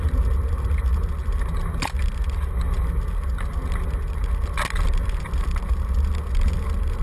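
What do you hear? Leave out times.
Dog scooter rolling fast over a rough dirt trail: a loud, steady low rumble of the wheels and frame.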